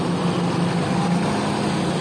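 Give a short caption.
Wirtgen W100H cold milling machine at work: its diesel engine runs with a steady low drone under a continuous even noise from the milling drum and loading conveyor.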